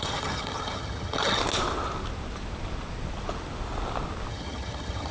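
Footsteps through leaf litter and undergrowth, with leaves and stems brushing past and scattered small clicks. A single sharp snap about one and a half seconds in is the loudest sound.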